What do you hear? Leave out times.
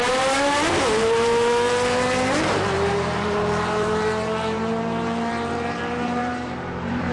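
Drag-racing cars running down the strip in pairs, their engines at full throttle with pitch climbing through the gears and dropping back at each shift.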